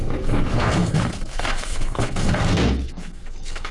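Handling noise at a wooden desk: a string of knocks, clatter and paper rustling as things on and in the desk are moved and a sheaf of papers is picked up, dying down about three seconds in.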